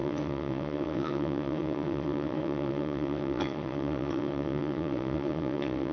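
A metal spoon clinking against a ceramic rice bowl a few times, the sharpest about three seconds in, over a steady low hum.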